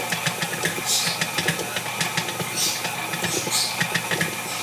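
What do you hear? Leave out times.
KitchenAid stand mixer running, its motor humming steadily as the beater churns stiff, floury cookie dough in the steel bowl, with a rapid, irregular clatter of the beater and dough against the bowl.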